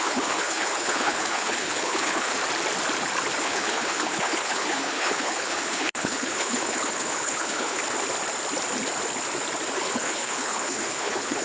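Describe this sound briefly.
Shallow river running fast over rocks.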